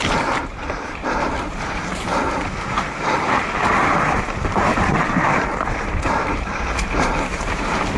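Mountain bike descending a dirt forest singletrack: tyres rolling and skidding over dirt and leaf litter, with frequent sharp clicks and rattles from the bike over bumps, and wind rushing on the microphone.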